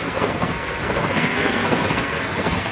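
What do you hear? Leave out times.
Dutch NS passenger train passing at speed over a level crossing.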